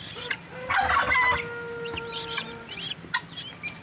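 Newly hatched guinea fowl keets peeping in short, high chirps, with a louder call from a grown fowl about a second in that holds one pitch for about a second.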